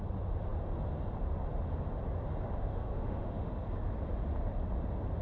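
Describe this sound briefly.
Steady low rumbling outdoor background noise.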